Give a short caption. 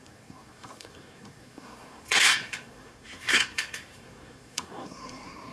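Sharp metallic clicks and light clinks of small steel tooling being handled on a watchmaker's lathe while a tiny carbide drill is fitted into the tailstock chuck.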